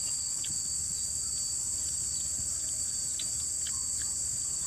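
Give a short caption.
Steady, high-pitched drone of insects, unbroken throughout, with a few short clicks and taps on top.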